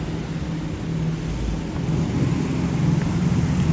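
Road traffic, with a nearby vehicle engine's low, steady hum that grows louder toward the end.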